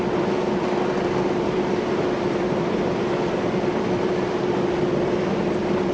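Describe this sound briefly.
Steady drone of a passenger ferry's engines under way, heard inside the passenger cabin, with a constant hum holding one note and no change in level.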